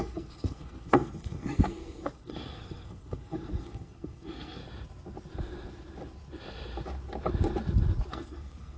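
Handling noise inside a car trunk: the trunk liner rustling as it is pulled back, with scattered small clicks and knocks as the antenna bracket's ground screw is worked loose, and a sharper click near the end.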